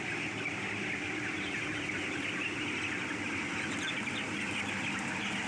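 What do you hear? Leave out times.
A large flock of broiler chickens in a poultry house, thousands of birds cheeping and clucking at once in a dense, steady chatter.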